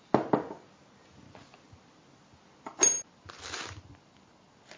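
Earthenware teapot lid handled on the pot: two light knocks near the start, then about three seconds in a sharp clink with a brief ring as the lid comes off, followed by a short rustle.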